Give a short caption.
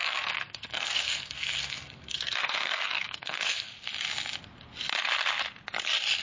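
Small hard toys clattering and clinking as they are handled, a steady run of short clicks and rattles.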